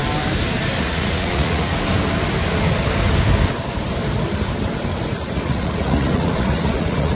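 Automatic coach washing plant's high-pressure water jets spraying a passing train coach: a steady rushing hiss with a low rumble beneath. The hiss turns duller about four seconds in.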